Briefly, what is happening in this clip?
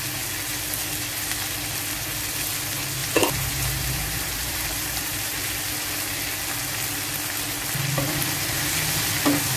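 Corn kernels sizzling in oil in a frying pan with a steady hiss.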